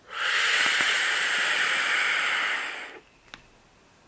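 Steady airy hiss of a long draw, about three seconds, through the Loop rebuildable dripping atomizer (RDA), a vape atomizer set up here with a single flat wire coil placed directly over its airflow; a short click comes just after it stops.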